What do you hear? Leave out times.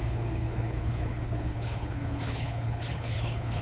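Chopper-controlled Odakyu 8000 series electric train running and slowing on the way into a station. Over a steady low hum.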